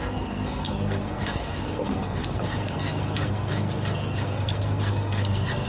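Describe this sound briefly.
Razor-blade gasket scraper scraping old gasket material off the fuel-pump mounting surface of a Kohler Command 14 engine's crankcase, cleaning it down to bare metal. It makes a rapid, irregular series of short scrapes.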